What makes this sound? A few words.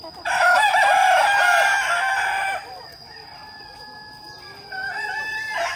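rooster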